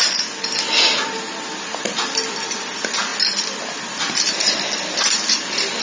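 Irregular soft clicks and small clinks from hands working a white cotton crochet piece with a steel crochet hook, busier near the end.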